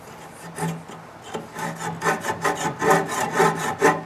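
Small handsaw cutting across the end of a turned hardwood chair leg, making the stop cuts at the edges of the notch for the rocker. The strokes start faint and become regular and louder after about a second and a half, about three strokes a second.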